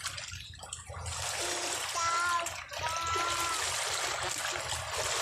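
Small sea waves lapping and splashing at the shoreline, with a low steady rumble beneath. About halfway through, two brief higher-pitched calls are heard in the distance.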